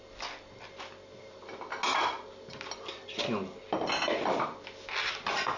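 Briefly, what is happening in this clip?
Kitchenware being handled: a few sharp clinks and knocks.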